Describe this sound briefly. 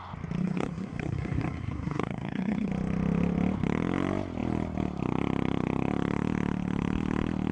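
Small dirt bike's engine running under load, its revs rising and falling as it is ridden over rough ground.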